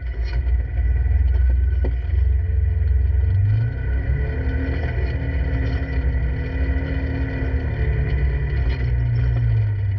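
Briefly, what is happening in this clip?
Polaris RZR 1000's parallel-twin engine heard from inside the open cab, revving up and dropping back again and again as the side-by-side picks its way over a rocky wash. A steady high whine runs over the engine note.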